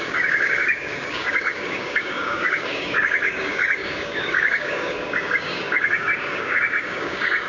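Recorded call of a female Asian koel: short, rapid runs of stuttering notes repeated about twice a second.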